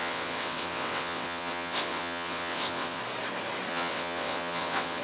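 Stylus tip tapping and clicking on a pen-display screen as lines are drawn: irregular light ticks, a handful standing out, over a faint steady hiss.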